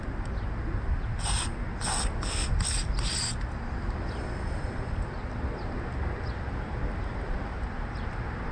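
WD-40 aerosol sprayed through its red extension straw into the ports of a lawn mower carburetor to clean them out, in about five short hissing bursts close together a second in.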